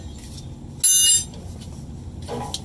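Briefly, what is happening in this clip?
Metal hand tools clicking and clinking against the steel fuel lines and fittings of a pickup's fuel tank as a wrench works on them. Scattered light taps and knocks.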